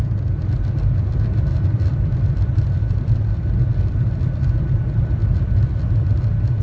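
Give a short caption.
Cabin sound of a Boeing 737-800's CFM56-7B turbofans: a steady engine hum with whining tones that slowly rise.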